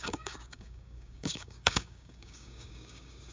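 Pokémon trading cards handled out of a freshly opened booster pack: a few short, crisp card snaps and rustles, the sharpest about one and a half seconds in.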